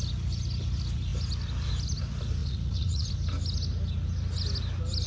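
Small birds chirping and singing in short, repeated phrases over a low, steady rumble. The aircraft engine is not running.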